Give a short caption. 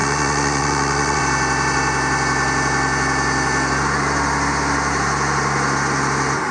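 Cat C7 diesel engine of a bucket truck running the boom's hydraulics, with a high whine above the engine note.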